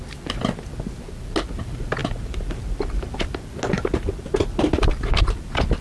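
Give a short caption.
Hand tools and rubber working a motorcycle front tire loose from its wheel rim.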